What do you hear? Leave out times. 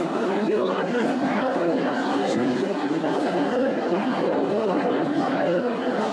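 Background chatter: many people talking at once in an indistinct hubbub of conversation, steady throughout.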